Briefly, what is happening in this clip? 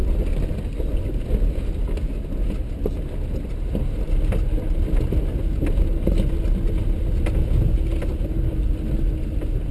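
4x4 vehicle driving slowly over a rough dirt trail, heard from inside the cab: the engine runs under a steady low rumble of tyres and suspension on the rocky surface.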